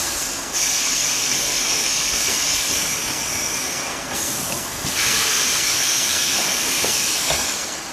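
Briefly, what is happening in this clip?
Automatic high frequency welding machine for shoe bags running.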